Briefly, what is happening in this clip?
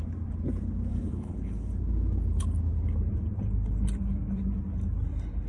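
Steady low rumble of a car idling, heard from inside the cabin, with a few faint clicks.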